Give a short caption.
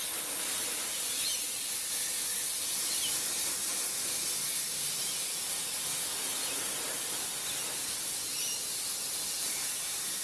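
Airbrush spraying paint: a steady hiss of air.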